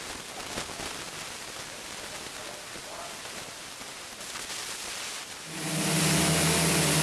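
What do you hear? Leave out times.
Handheld electric palm sander running on a wooden kayak hull.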